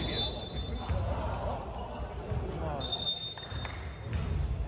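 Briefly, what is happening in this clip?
A basketball bouncing on a hardwood court, mixed with players' voices, echoing in a large sports hall, with a few short high-pitched squeaks.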